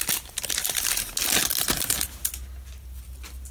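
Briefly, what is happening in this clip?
Foil wrapper of a 2019 Bowman baseball card pack being torn open and crinkled by hand.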